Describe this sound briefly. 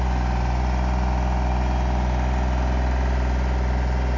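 Kubota L-series tractor's diesel engine running steadily while its front loader pushes brush.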